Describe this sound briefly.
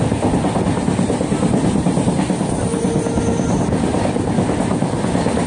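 Passenger train running steadily on the track, heard from inside a carriage at an open barred window: a continuous loud rumble of wheels on rail.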